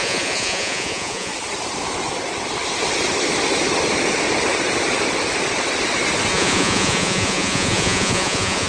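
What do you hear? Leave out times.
Small surf breaking and washing up over a sandy beach, with wind buffeting the microphone.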